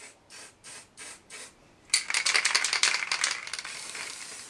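Aerosol can of grey primer being shaken, its mixing ball rattling in five quick strokes, then sprayed in a long, loud hiss from about two seconds in.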